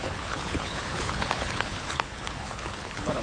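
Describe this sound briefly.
Rain falling, with an even hiss and many small drop taps close to the microphone.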